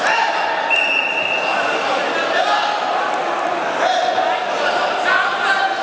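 Reverberant wrestling-hall din of many overlapping voices and shouts, with a few dull thuds. A steady high whistle tone sounds for about a second and a half, starting about a second in: the referee's whistle starting the bout.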